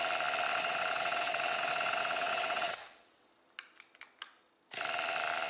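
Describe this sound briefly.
Small nitro glow engine of a Tamiya TGX 1/8 RC car running at a steady high whine.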